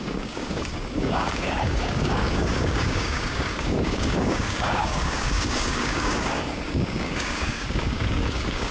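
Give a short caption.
Wind buffeting the microphone over the rumble of knobby tyres on a dirt trail as an electric mountain bike rides downhill, with frequent knocks and rattles from the bike going over bumps.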